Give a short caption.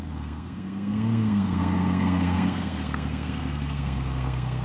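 Nissan Patrol 4x4 engine working through deep mud, with the revs rising and falling over and over as the throttle is blipped.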